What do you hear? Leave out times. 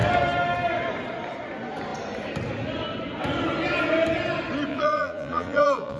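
Basketball game in a gym.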